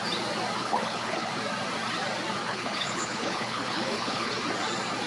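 Steady forest background hiss with faint, brief high bird chirps scattered through it, and one short sharp sound about half a second in.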